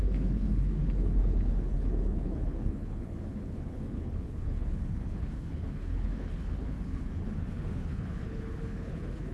Berlin: Vermessungspunkt Friedelstraße / Maybachufer - Klangvermessung Kreuzkölln ::: 02.12.2010 ::: 19:26